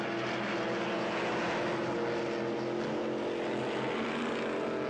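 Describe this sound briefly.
Several racing powerboats' engines running flat out, a steady, loud drone whose pitch shifts slowly as the boats pass and draw away.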